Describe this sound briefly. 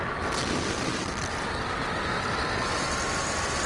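Onboard sound of an FPV radio-controlled model aircraft in flight: the motor and propeller whine, its pitch drifting slowly up and down, over a heavy rush of wind on the onboard camera's microphone.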